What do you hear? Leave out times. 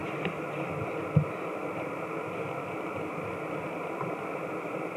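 Steady background noise that stays even throughout.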